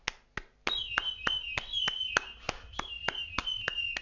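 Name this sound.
ticking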